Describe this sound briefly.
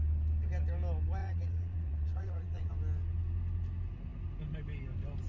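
Steady low rumble of a car's engine and tyres heard inside the cabin as it rolls slowly along a gravel road, with quiet voices at times.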